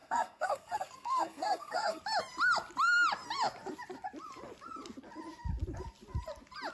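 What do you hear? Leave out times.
Dalmatian puppies about three weeks old whining and squeaking in many short, high, rising-and-falling calls while they eat, with small wet clicks of eating in between.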